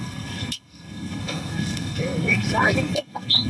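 Outdoor ambience: a steady low rumble with small birds chirping. There are two sharp clicks, about half a second in and shortly before the end, each followed by a brief drop-out of the sound.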